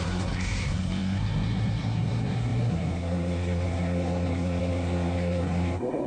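Drag-race truck engine idling steadily while waiting to launch. The pitch holds almost constant, and the engine sound changes near the end.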